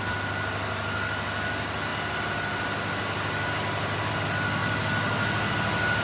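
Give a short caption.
GB Railfreight Class 66 diesel locomotive, with its two-stroke V12 engine, passing on a freight train.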